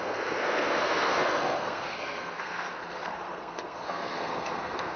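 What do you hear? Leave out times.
Small waves washing in shallow surf water, rising and falling in slow swells.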